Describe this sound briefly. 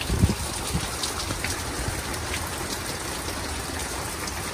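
Steady rain falling, with thunder over it.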